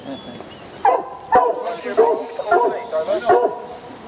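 Foxhounds baying: a run of about six short yelping calls, about half a second apart, starting about a second in. The hounds are marking to ground, giving tongue at an earth where a fox has gone to ground.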